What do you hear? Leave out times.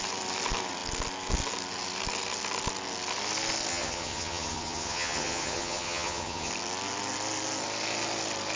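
Gas string trimmer running, its engine pitch rising and falling over and over as the throttle is worked while the line cuts grass, over a steady high hiss.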